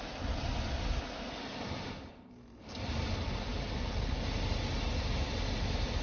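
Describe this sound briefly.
Hyundai Sonata's climate-control blower fan running hard, a steady rush of air with a low rumble underneath.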